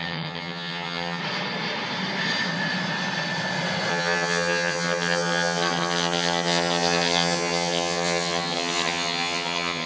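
VC-25A (Air Force One, a Boeing 747-200B) on final approach, passing low overhead with landing gear down. Its four General Electric CF6 turbofans make a jet noise that builds to a peak about halfway through and then fades as the plane heads down the runway, with a high whine that slides down in pitch as it passes.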